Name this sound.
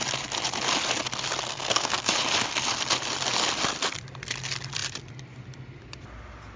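plastic wrapper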